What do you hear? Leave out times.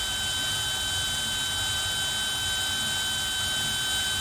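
Cordless drill running at high speed, spinning the core wires of a fused Clapton coil while the outer wire is wrapped onto them.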